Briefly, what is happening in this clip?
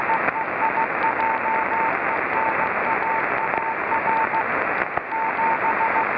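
Morse code (CW) beacon from the VO-52 amateur radio satellite's Dutch transponder, heard through a Yaesu FT-817 receiver: a single steady-pitched beeping tone keyed in dots and dashes over the receiver's hiss.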